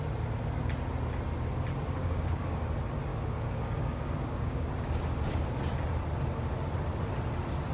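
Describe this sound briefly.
Volvo B7TL double-decker bus's engine running steadily under way, heard from inside the lower deck over tyre and road noise.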